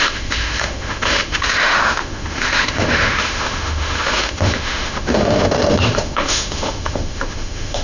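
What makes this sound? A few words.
scissors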